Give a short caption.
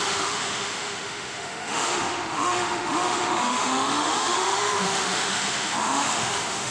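The 30cc two-stroke gasoline engine of a RedCat Rampage XB 1/5-scale RC buggy, new and being broken in, revving up and down as the buggy is driven.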